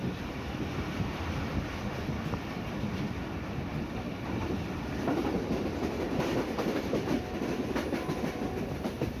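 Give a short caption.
Train running along the track, heard from inside the carriage at an open window: a steady rumble of wheels with clickety-clack from the rails.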